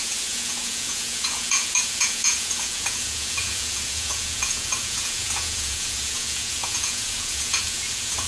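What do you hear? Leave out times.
A spatula knocking and scraping against a pan while spaghetti is stirred together with cheese for carbonara, over a steady sizzle from the hot pan.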